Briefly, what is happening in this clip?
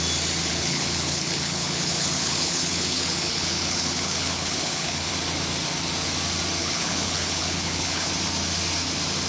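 Small petrol engines of power trowels running steadily at constant speed: a ride-on twin-rotor trowel and a walk-behind trowel finishing a fresh concrete slab.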